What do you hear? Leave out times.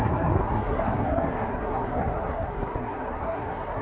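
BMW R1150RT-P police motorcycle's flat-twin boxer engine, heard from the rider's seat, pulling away and revving up through the gears in four rising steps, each broken off by a shift.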